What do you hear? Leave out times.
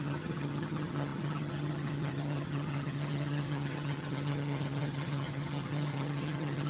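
Turbocharged Nissan Skyline R32's straight-six idling steadily.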